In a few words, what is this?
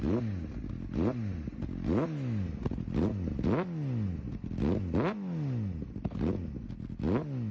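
motorcycle exhaust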